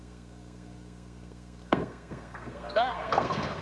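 Bowling ball striking the pins on a 2-4-10 split spare attempt, a single sharp crack about two seconds in, followed by voices reacting to a failed conversion. Before the hit there is only a faint steady hum.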